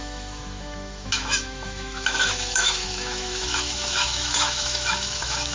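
Hot coconut-oil tempering of mustard seeds, shallots and curry leaves sizzling as it is tipped from a small iron kadai into rasam in a clay pot. A metal spatula scrapes and clinks against the kadai, loudest about two and a half seconds in.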